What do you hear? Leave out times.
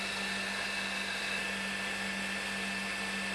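CNC milling machine spindle running steadily, with a high whine over a low hum, as a small sharp cutter is fed slowly into a metal part.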